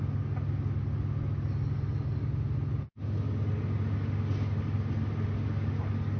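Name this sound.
machine hum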